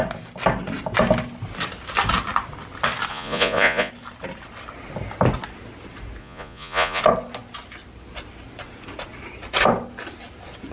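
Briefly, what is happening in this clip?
Chef's knife cutting through a layered tortilla wrap, the blade knocking on a marble cutting board in irregular sharp strikes.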